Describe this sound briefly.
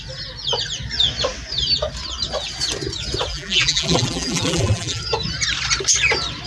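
A flock of budgerigars chattering and warbling steadily.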